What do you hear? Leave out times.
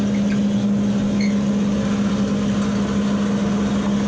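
Shop dust collector switched on.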